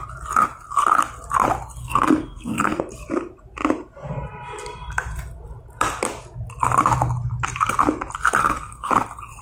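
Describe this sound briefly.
Hard ice sticks bitten off with sharp snaps and crunched between the teeth.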